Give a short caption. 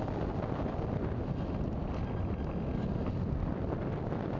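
Airflow rushing over the onboard camera of a radio-controlled sailplane in flight, heard as a steady, deep wind noise.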